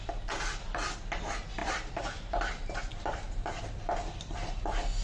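Wooden spatula scraping thick fish masala out of a blackened pan onto a banana leaf: short, uneven scrapes and taps, about two or three a second, over a steady low hum.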